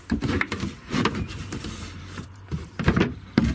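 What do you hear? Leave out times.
Wooden floorboards and hatch panels being handled and shifted.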